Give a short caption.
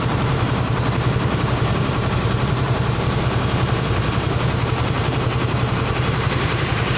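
Truck's diesel engine running steadily under way, heard from inside the cab, a low drone over tyre and road noise.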